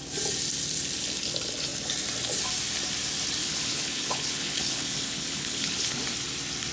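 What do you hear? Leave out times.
Shredded cooked chicken sizzling in hot oil in a large pot.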